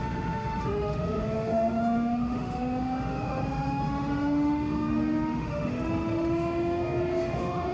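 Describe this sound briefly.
Nankai 8300 series electric train accelerating.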